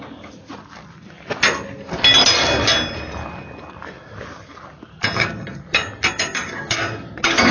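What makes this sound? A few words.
clinking objects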